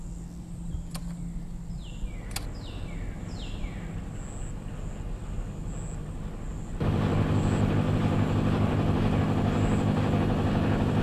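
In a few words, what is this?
engine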